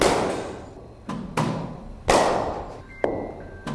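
A series of heavy thuds, about six in four seconds at uneven spacing, each with a short echo trailing off after it.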